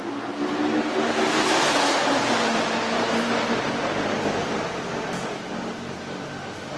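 A car engine idling steadily, with a louder rush of noise about one and a half seconds in.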